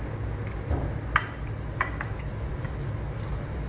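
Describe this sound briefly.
Raw fish pieces being hand-mixed with turmeric and salt in a ceramic plate.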